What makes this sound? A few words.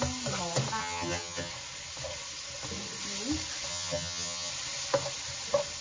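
stir-fry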